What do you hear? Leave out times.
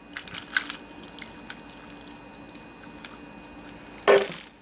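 Blue lemonade poured from a pouch over ice into a plastic cup, with the liquid running and dripping.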